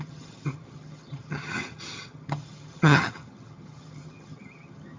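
Bedclothes rustling with a few soft knocks as a man is helped to sit up in bed, then a heavy sigh about three seconds in, falling in pitch.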